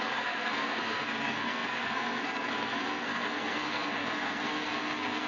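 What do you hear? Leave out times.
Electric National juicer-blender motor running steadily at speed, blending mango pieces with condensed milk and yogurt into a thick mixture.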